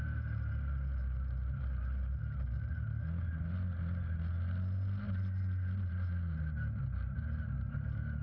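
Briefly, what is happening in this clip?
Race car engine heard from inside its stripped cabin, running hard throughout, its revs rising and falling again and again as the driver accelerates, lifts and shifts.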